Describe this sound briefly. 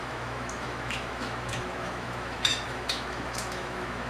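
A person eating with their fingers close to the microphone: scattered short wet mouth clicks and smacks.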